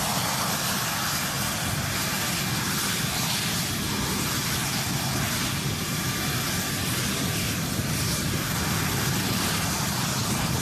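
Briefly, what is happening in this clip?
F-16 fighter's jet engine running in a ground engine test with the aircraft anchored to a trim pad.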